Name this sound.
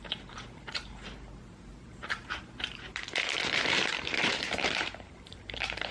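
plastic bag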